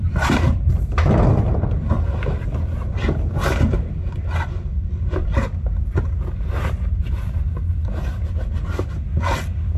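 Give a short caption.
Rubber boots being handled, pulled on and set down on a concrete floor: scuffing and rubbing of rubber, with a scattering of knocks, over a steady low hum in the background.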